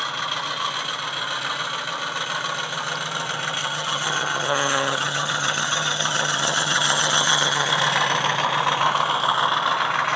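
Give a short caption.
Hornby Class 50 model locomotive's ESU sound decoder playing a diesel engine with turbocharger whine, through a small passive-radiator speaker, with the rattle of model wagons on the track.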